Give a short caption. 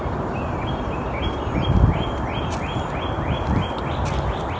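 Songbirds in a yard.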